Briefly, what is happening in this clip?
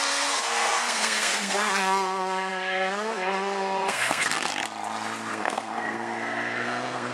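Rally cars at full speed on a tarmac special stage, one after another, their engines revving hard. The pitch climbs and drops repeatedly through gear changes and lifts as each car approaches.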